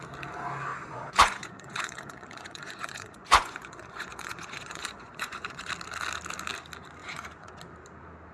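Clear plastic packaging bag crinkling and crackling as it is pulled open by hand, with three sharp cracks: one at the very start, one about one and a half seconds in and one about three and a half seconds in. The crinkling dies away about seven and a half seconds in.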